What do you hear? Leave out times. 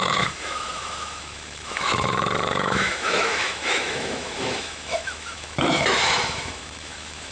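A man snoring in his sleep.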